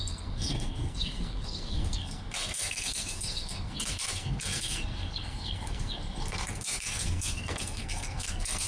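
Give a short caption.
Sparrows chirping again and again at a wooden balcony bird feeder.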